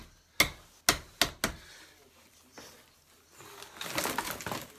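Mallet tapping flexible plastic edge trim into the edge of a laminated furniture panel: about five sharp knocks in the first two seconds. From about the middle, a rustle of handling as the long trim strip is pulled about.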